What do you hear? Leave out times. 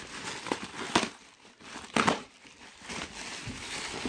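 Plastic packing bags crinkling and rustling as hands dig through them in a cardboard box.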